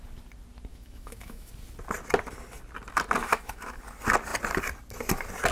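Rustling of cardboard and light clicks of markers as a hand rummages in an open cardboard marker box, starting about one and a half seconds in.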